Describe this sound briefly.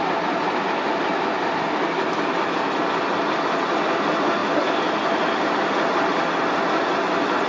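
Heavy crane truck's diesel engine running steadily, an even mechanical noise with no change in pace.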